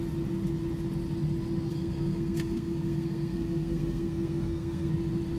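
Airbus A320 cabin noise while taxiing: the engines idle as a steady hum with a constant low tone over a rumble. There is a single brief click about two seconds in.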